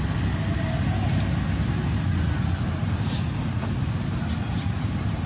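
Steady low rumbling outdoor background noise, with a few faint brief ticks and hisses above it.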